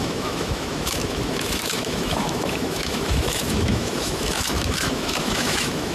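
About ten short scrapes and clicks at irregular intervals over a faint steady background.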